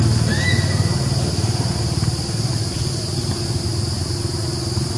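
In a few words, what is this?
motorbike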